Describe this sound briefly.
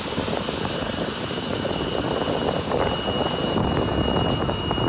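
Distant jet engines of a Boeing 787-9 airliner on its takeoff roll, a steady rumble and hiss heard across the open airfield.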